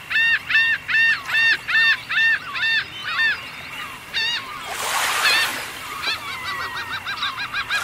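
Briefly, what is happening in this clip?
A large flock of birds calling non-stop.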